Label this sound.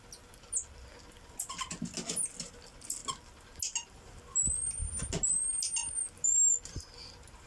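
marmoset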